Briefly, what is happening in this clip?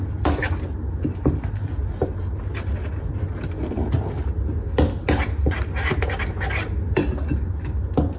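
Metal spoon stirring thick corn batter in a ceramic bowl, clinking and scraping against the bowl's sides at irregular moments.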